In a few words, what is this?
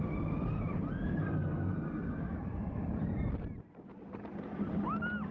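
roller coaster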